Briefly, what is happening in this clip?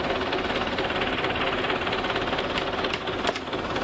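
Tractor engine running steadily close by.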